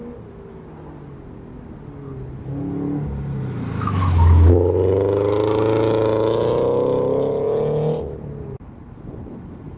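A car's engine at an autocross builds up close by, loudest about three and a half to four and a half seconds in, then holds loud for a few seconds with its pitch slowly climbing as it accelerates, and cuts back about seven and a half seconds in.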